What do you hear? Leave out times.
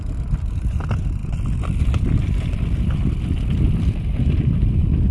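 Mountain bike riding down a rocky trail: a steady low rumble of wind and rolling tyres on the microphone, with scattered clicks and rattles over the stones.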